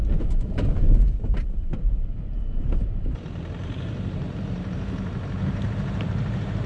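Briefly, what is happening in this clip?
Inside the cab of a four-wheel drive crawling over a rocky track: low engine rumble with frequent knocks and rattles from the body and suspension.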